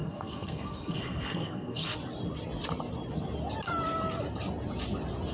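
Small clicks and rubbing of a plastic diesel fuel filter cartridge and housing parts being handled in rubber gloves. About three and a half seconds in, a sharp click is followed by a short pitched squeak lasting about half a second.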